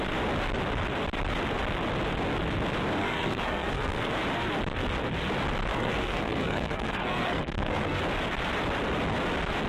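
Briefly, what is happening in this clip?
Snowmobile engine running steadily under way, mixed with wind noise on the microphone; loud.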